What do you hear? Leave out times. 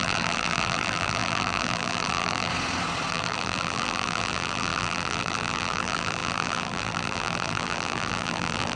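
Caterpillar 3116 six-cylinder turbo diesel of a school bus running.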